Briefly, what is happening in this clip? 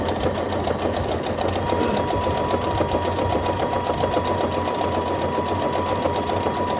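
Brother LX27NT electric home sewing machine stitching through fabric.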